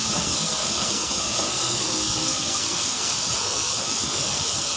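Steady, high-pitched hissing drone of insects in the forest canopy, even throughout.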